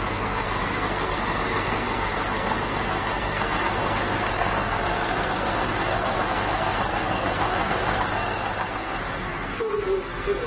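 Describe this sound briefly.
RA1 diesel railbus idling while it stands at the platform, a steady engine rumble.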